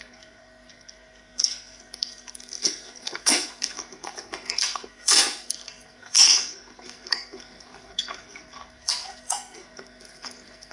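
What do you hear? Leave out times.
Close-up eating sounds as pounded yam fufu is eaten by hand with okra soup: irregular wet smacks, squelches and clicks of fingers in the slimy soup and of the mouth chewing, with quiet gaps between. A faint steady hum lies underneath.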